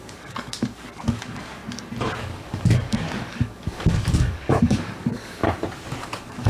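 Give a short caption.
Scattered knocks, taps and rustles of hands handling things on a tabletop.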